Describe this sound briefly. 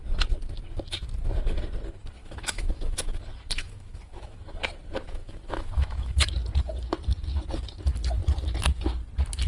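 Close-miked chewing and biting, with many short crisp crunches and mouth clicks, as a person eats rice, steamed fish and raw leafy greens by hand.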